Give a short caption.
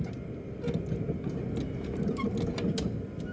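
485-series electric train running at speed, heard from inside the car: a steady rumble and hum from the running gear, with frequent sharp clicks and knocks from the wheels on the track.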